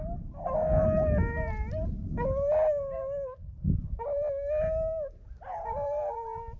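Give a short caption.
Rabbit-hunting dogs baying in long, drawn-out howling bawls, one after another.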